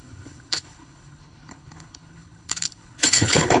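Pinned quilting fabric being handled at a sewing machine. There is one sharp click about a second in, then a rush of rustling and small clicks near the end as the sewn square is taken off the machine.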